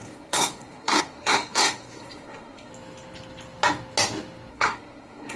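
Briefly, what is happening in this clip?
Metal spoon clinking and scraping against a metal wok while stirring squid rings in broth.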